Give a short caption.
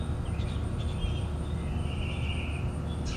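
Outdoor ambience of birds chirping.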